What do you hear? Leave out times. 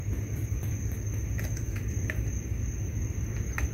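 Insects trilling with one steady high-pitched tone, over a low steady rumble.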